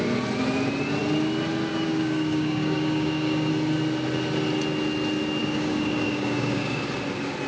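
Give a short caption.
Krone Big X 700 forage harvester's V8 engine running hard while chopping maize, a steady engine note under a high whine.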